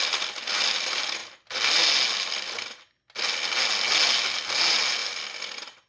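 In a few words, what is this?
blender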